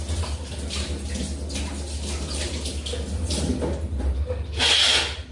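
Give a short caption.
Water splashing and running in a kitchen sink while dishes are rinsed and handled, with scattered clinks of crockery.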